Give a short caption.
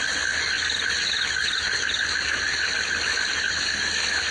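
Tropical forest ambience: a dense, steady chorus of insects and frogs, pulsing trills layered at several pitches.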